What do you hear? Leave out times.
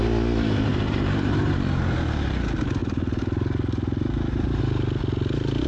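KTM 250 XC-F dirt bike's four-stroke single-cylinder engine racing off-road, its revs rising and falling repeatedly under throttle.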